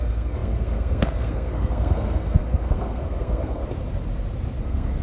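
Engines running with a steady low rumble: a car labouring up a steep loose-dirt slope, with diesel earthmoving machinery working close by. One sharp click about a second in.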